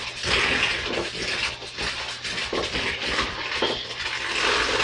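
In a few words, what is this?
hand mixer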